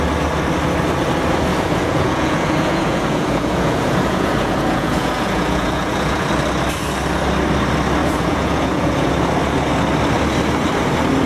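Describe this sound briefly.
Heavy diesel lorries, tractor units and a tipper, driving slowly past one after another with their engines running steadily.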